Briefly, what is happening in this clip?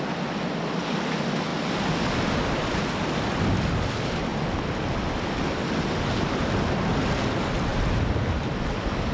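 Class 4 river rapid rushing and churning around a kayak, heard from the boat.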